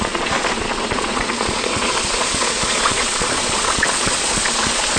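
Fry jack dough frying in a skillet of hot oil: a steady bubbling sizzle with many small crackles.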